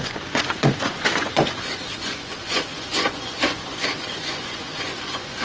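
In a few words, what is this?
digging tool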